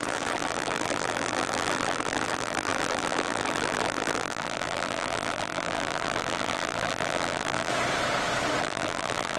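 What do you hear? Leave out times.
Fire-service machinery running steadily at the fire scene.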